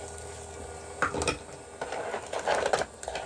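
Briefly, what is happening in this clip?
Toy kitchen sink's little water pump running with a steady hum while its faucet trickles water.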